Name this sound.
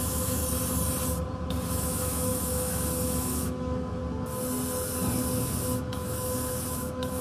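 airbrush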